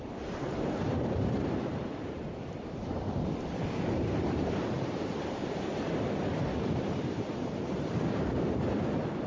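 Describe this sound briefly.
Ocean surf: waves breaking and washing in.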